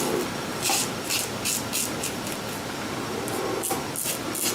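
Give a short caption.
A double-edge safety razor (WCS 3D Wrap with a Blue Bird blade) shaving stubble against the grain on a lathered cheek.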